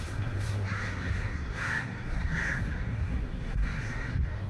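Crows cawing, a series of harsh calls spaced under a second apart, over a low steady rumble.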